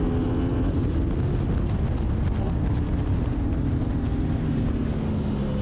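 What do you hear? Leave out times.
Sport motorcycle engine at track pace, heard from an onboard camera: the pitch climbs under acceleration, steps abruptly at gear changes, and drops away under braking into corners. Wind rush runs over it throughout.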